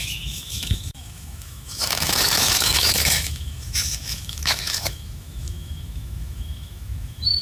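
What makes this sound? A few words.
dry leaves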